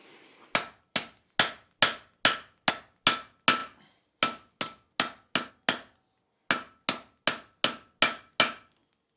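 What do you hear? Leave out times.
Hand hammer striking red-hot steel on an anvil.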